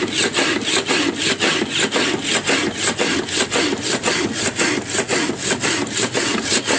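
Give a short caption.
Motor-driven power hacksaw cutting through a round steel bar, the blade rasping back and forth in a steady, rapid rhythm.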